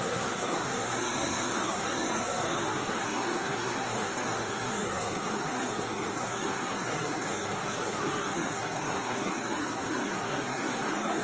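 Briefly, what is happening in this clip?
Main fire water pump running.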